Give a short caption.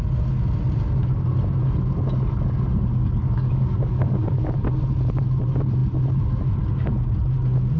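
Morris 1100 banger racing car heard from inside the cabin: its A-series four-cylinder engine runs steadily under load, with constant rattles and knocks from the car over the track.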